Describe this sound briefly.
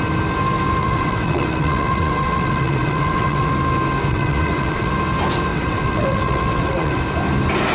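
An idling engine hums steadily, most likely the propane forklift beside the truck.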